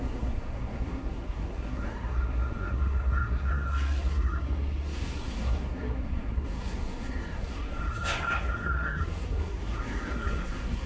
water drain action at Santralistanbul campus
playing a water drain during the new maps of time workshop